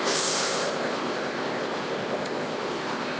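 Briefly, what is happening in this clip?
Steady, loud noise of a train at a station platform.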